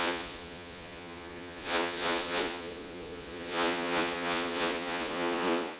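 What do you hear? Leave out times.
Steady, high-pitched drone of rainforest insects, with repeated rushing swishes of a male magnificent riflebird's wings during its courtship display.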